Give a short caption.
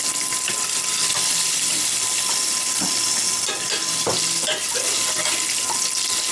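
Breaded catfish fillets frying in hot oil in a steel skillet, with a steady sizzle. Now and then a metal slotted spoon clinks against the pan as pieces are lifted out.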